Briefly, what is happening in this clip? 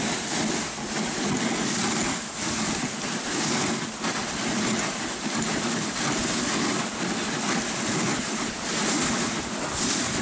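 Steady rushing, rumbling noise of a dog sled on the move over snow: wind buffeting the microphone, together with the runners sliding and scraping over snow.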